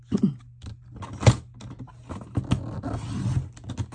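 Sliding paper trimmer cutting a sheet: a few sharp clicks as the rail and sheet are set, then the blade carriage scrapes along the track for about a second, near the end.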